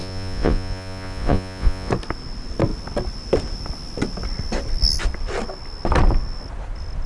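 Footsteps on a wooden porch, one every half-second or so, then a heavy door thump about six seconds in.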